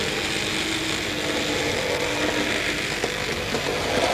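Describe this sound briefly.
Model railway train running on its track: the locomotive's small electric motor whirring and its wheels rattling over the rails in a steady mechanical drone, a little louder and wavering in pitch in the later part.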